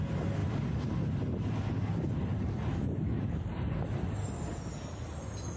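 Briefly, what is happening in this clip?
Diesel bus engines running close by, a steady low rumble.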